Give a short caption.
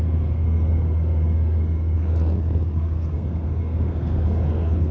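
Steady airliner cabin noise in cruise: a deep jet-engine drone under an even rush of airflow.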